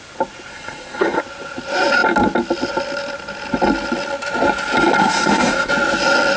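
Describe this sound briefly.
Underwater camera rig hanging on a line, with a steady electric hum and irregular knocks and scraping as it bumps and shifts in the water.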